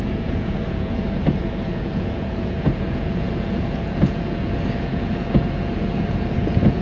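Steady low rumble of a car running, heard from inside the cabin, with a faint steady hum and a soft tick about every second and a half.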